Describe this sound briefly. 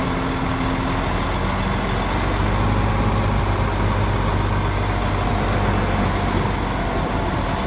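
Heavy diesel engine of earthmoving machinery running.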